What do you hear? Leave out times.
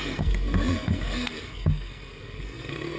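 Several dirt bike engines running at low speed close together, with the throttle opened in repeated rising revs.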